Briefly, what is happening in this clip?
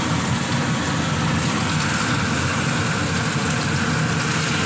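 Marinated chicken pieces sizzling steadily in hot oil in a frying pan, with a few light clicks of metal tongs as more pieces are laid in.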